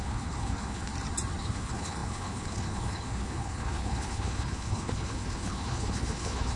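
Two diesel locomotives at the head of a passenger train running with a steady low rumble, with a few faint clicks over it.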